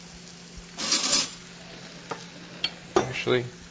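Metal spatula scraping and clicking on a George Foreman grill's ridged cooking plate as grilled fish is lifted off: a short scrape about a second in, a few sharp clicks, then another scrape near the end.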